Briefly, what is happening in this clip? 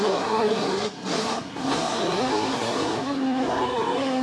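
Supercharged 540 cubic-inch big-block V8 of a mud truck revving hard in repeated bursts, its pitch sweeping up and down with sudden throttle cuts.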